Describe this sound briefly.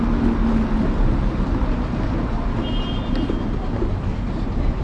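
Apollo Explore electric scooter riding over city pavement, heard from its handlebars: a steady low rumble of wheels and wind.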